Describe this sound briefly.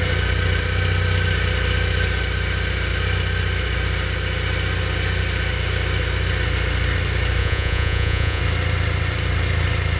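Kawasaki W800's 773cc air-cooled vertical-twin engine idling steadily through its stock exhaust.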